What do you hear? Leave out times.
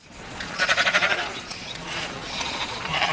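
A large flock of Icelandic sheep bleating, several voices overlapping, as they are driven into the round-up fold.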